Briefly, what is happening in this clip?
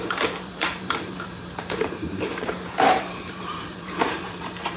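Irregular plastic clicks, taps and rubbing as an HJC i90 modular motorcycle helmet is handled and pulled down over the head.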